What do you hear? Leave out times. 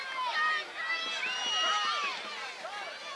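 Football crowd in the stands shouting and cheering, many voices overlapping without a break.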